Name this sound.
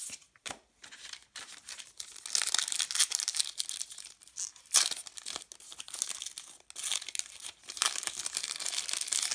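foil wrapper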